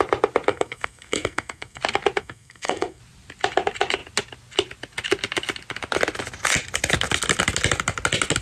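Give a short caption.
Fingernails tapping and scratching on a cardboard NYX mascara box and its plastic mascara tube, close up: rapid, uneven runs of light taps with brief pauses.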